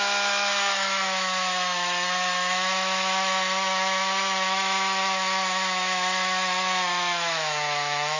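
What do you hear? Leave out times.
Gas chainsaw bucking a felled log: the engine runs at a steady high pitch.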